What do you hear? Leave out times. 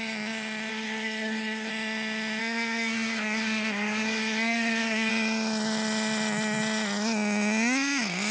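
Traxxas TRX 3.3 two-stroke nitro engine of an RC car running at a steady high buzz, its pitch wavering slightly.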